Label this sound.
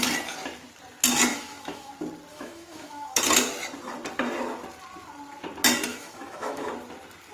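stirring pan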